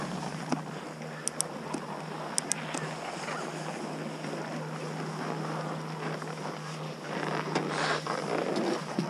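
Wind buffeting the camera microphone over a steady low hum, with a few light clicks about one and a half seconds in and a louder rush of noise near the end.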